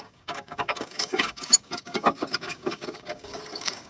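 Quick, irregular metallic clicking and rattling as a wrench works out the second of the two 18 mm bolts holding the rear brake caliper carrier on an Audi A6 C7.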